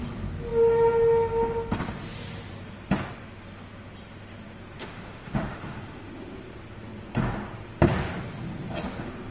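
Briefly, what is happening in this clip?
Rear-loading garbage truck at work: its diesel engine runs steadily and picks up as the truck moves off.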